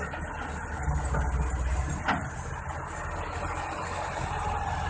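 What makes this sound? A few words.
tractor engine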